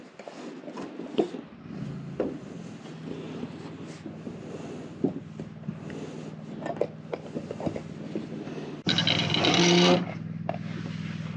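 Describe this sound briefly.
Hands-on carpentry handling of wooden purlins and metal bar clamps: scattered knocks, clicks, rubbing of wood and small metallic jingles.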